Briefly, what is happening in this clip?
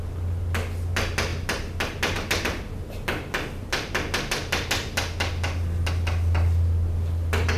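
Chalk writing on a chalkboard.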